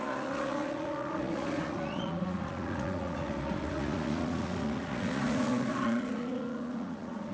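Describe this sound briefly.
Race car engines running at low speed and revving, several at once, their pitches rising and falling and crossing one another as the cars pull away, with a Ferrari GT race car close by.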